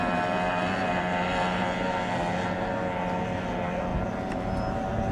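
Stock outboard racing hydroplanes running at full throttle: a loud, steady, high-pitched engine buzz from several boats at once, with the higher tones fading slightly about two and a half seconds in.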